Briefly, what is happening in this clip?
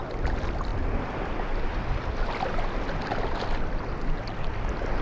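Seawater sloshing and splashing around a person wading waist-deep while walking a large tarpon through the current, with wind on the microphone.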